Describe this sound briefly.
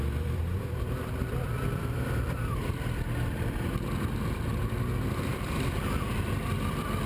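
Motorcycle engine heard onboard.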